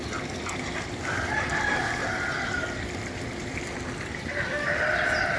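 A rooster crowing faintly twice, each crow lasting about a second and a half.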